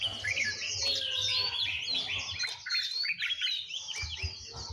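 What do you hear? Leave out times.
Several songbirds chirping and singing at once: a dense chorus of quick, overlapping chirps and whistles, with a couple of brief lulls.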